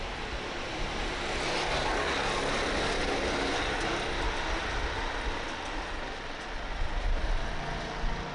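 A motor vehicle passing along the street: its noise swells for a couple of seconds, peaks, then fades, over a steady low outdoor rumble.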